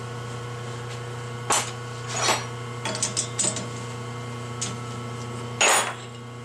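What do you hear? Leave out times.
Metal clanks and clicks of a T-handle chuck key being fitted and turned in a lathe's three-jaw chuck, loosening the jaws to release a cylinder head.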